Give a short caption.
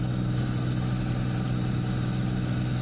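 Steady drone of a high-wing light aircraft's engine and propeller in level flight: a low hum with evenly spaced overtones that holds one pitch and level throughout.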